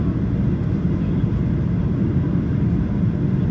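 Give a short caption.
Cabin noise inside a Boeing 737-800 on approach: a steady, low rumble of its CFM56 engines and the airflow over the fuselage, heard from a window seat beside the wing.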